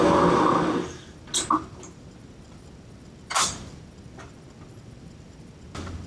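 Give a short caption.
Vertical milling machine's spindle motor switched on with a click, its whine rising as it spins up.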